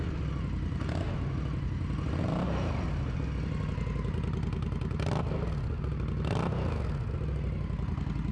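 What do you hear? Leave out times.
A 2020 Indian Scout's V-twin, fitted with a Vance and Hines exhaust, idles with several quick throttle blips, the revs rising and falling.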